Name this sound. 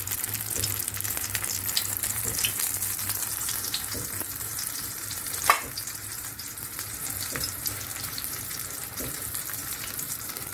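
frying food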